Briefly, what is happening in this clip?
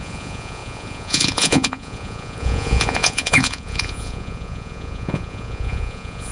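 A hammer striking naphthalene mothballs on asphalt.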